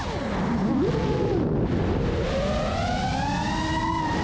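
FPV quadcopter's electric motors whining, the pitch dropping sharply in the first second as the throttle is cut, then climbing gradually as the throttle comes back up.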